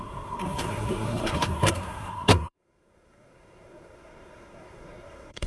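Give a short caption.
Glitched, cut-up soundtrack.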